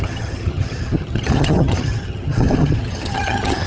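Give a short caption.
On-One Codeine 27.5 mountain bike riding fast down a rocky dirt trail: tyres rolling and crunching over dirt and rock.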